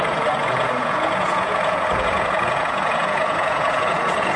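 Steady murmur of many people talking in a busy exhibition hall.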